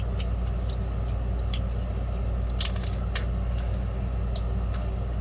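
Steady low hum with a few faint, scattered small clicks over it.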